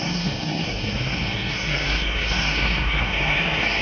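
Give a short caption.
Hitachi Class 800 Azuma bi-mode train passing close at low speed on diesel power: the steady rumble of its underfloor engines and wheels on the rails.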